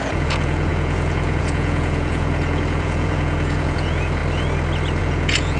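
A vehicle engine idling with a steady low hum, its note settling just after the start. Faint bird chirps come about four seconds in, and a sharp click near the end.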